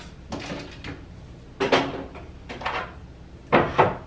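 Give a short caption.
Wall cabinet doors and seasoning bottles, jars and cans being handled: a string of knocks, clinks and clatters as the containers are taken down from the shelf and set on the counter.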